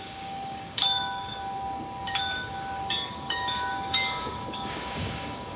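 Wind chime stirred by the breeze: about six soft, irregular strikes, each leaving several clear tones ringing on and overlapping.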